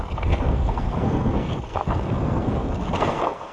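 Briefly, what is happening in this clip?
Mountain bike rolling over a rocky dirt trail: tyres crunching on stones and gravel, the bike rattling and knocking over bumps, with wind buffeting the camera microphone.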